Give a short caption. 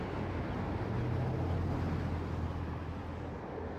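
Road traffic passing on a busy multi-lane road.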